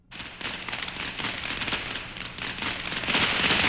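Dense crackling: many rapid small pops over a hiss, starting just after the first moment and growing louder toward the end.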